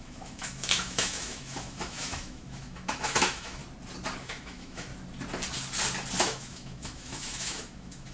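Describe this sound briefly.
Cardboard hobby box of SP Authentic hockey card packs being opened by hand and the wrapped packs lifted out: irregular crinkles, scrapes and light taps of card stock and wrappers, over a faint steady hum.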